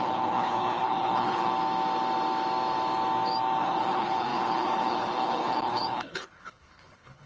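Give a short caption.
A drill press running steadily with a whine while its bit bores tuner holes through a wenge guitar headstock.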